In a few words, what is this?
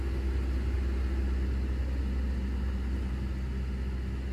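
vehicle horn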